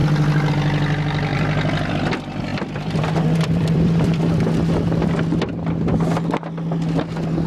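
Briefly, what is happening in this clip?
An engine idles steadily while a crushed vinyl pool is lifted and dragged by hand across the grass.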